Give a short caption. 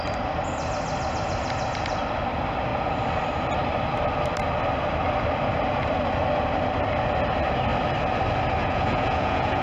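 Class 47 diesel locomotive's Sulzer engine running as it draws slowly into the platform, growing steadily louder as it approaches.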